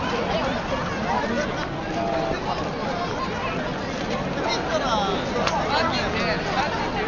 Osaka, Utsubohonmachi district, Utsobo park - Sunday picnic
city dwellers having a picnic, playing games, talking, barbecuing, cheerful atmosphere.